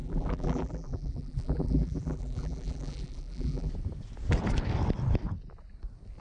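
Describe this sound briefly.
Wind buffeting the microphone in gusts, a loud low rumble that swells and fades unevenly.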